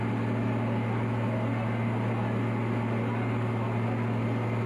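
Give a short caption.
Fire truck engine running steadily to drive its water pump, a constant low drone, with many people talking and calling over it.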